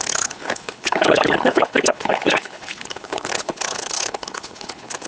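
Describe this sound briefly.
Plastic splash shields being unhooked from a pickup's frame by hand.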